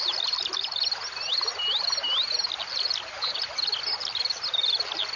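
A wildlife chorus of many short high chirps and whistled pitch slides, several a second, over a faint, evenly repeating high pulsing.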